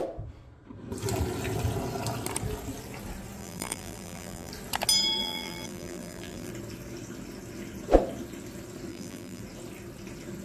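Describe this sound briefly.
Tap running steadily into a sink, opened to draw hot water from the boiler.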